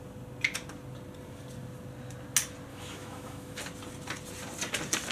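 A few faint, sharp clicks and taps from small parts and tools being handled, over a faint steady hum.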